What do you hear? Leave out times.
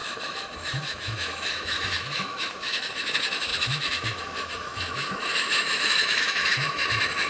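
A 16mm-scale live steam locomotive approaches and passes close by, its rapid exhaust beats and steam hiss mixed with the ticking of wheels on the rail joints.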